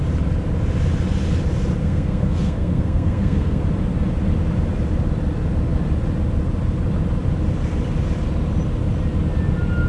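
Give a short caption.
Steady engine and tyre rumble of a car driving along a highway at constant speed.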